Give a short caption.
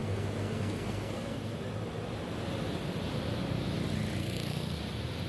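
Street traffic, with cars and motorcycles passing close by as a steady low rumble.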